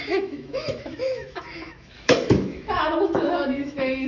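Indistinct voices and laughter, with a single sharp impact a little past halfway through, followed by a louder voice.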